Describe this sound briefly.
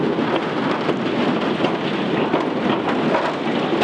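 Small narrow-gauge steam locomotive Prince pulling away.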